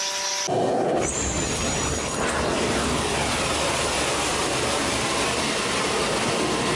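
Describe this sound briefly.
Carpet-cleaning extraction wand working carpet under hot-water-extraction vacuum.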